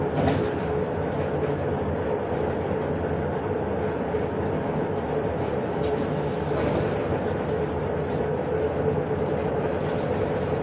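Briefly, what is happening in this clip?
Inside a MAZ-105 articulated city bus under way: steady engine and road noise with a constant whine running underneath.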